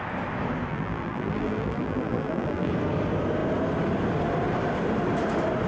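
Ganz articulated tram running, heard from inside the passenger car: a steady rumble of the wheels and car body on the rails. A faint whine rises in pitch about two and a half seconds in and sinks again near the end.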